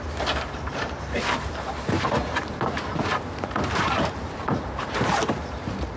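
Wooden plank fence creaking and knocking under a person's weight as they climb over it, with shoes scuffing against the boards: a string of irregular short knocks and creaks, the sharpest about three and a half and four and a half seconds in.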